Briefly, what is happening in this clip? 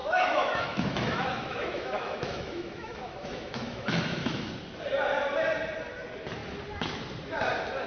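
Futsal ball being kicked and bouncing on a hardwood gym floor: repeated sharp knocks throughout.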